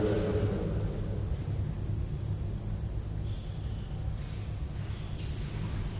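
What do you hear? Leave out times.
A steady high-pitched background drone over a low hum.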